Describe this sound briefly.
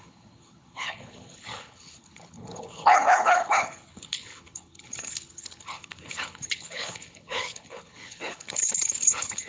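Golden retrievers play-fighting, making many short barks and rough play vocalisations at irregular moments.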